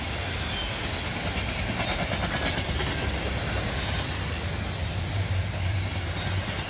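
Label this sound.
freight train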